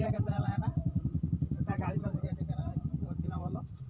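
An engine running close by with a steady, evenly pulsing low throb, voices talking over it; the throb cuts off shortly before the end.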